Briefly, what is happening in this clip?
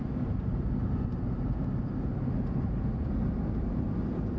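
Steady low drone of a car's engine and tyres at cruising speed, heard from inside the cabin.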